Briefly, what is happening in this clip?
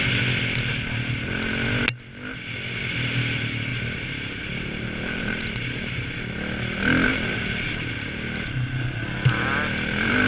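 Enduro motorcycle engine running and revving up and down while being ridden, with clattering. Three sharp clicks cut the sound short for a moment each.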